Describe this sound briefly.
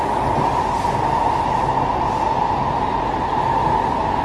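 Inside a moving C151A metro train car: the steady running noise of wheels on rail and the traction drive, with a prominent whine.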